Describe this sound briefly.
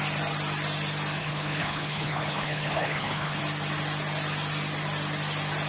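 Steady electrical hum with a constant hiss from running aquarium equipment such as filter and pump motors.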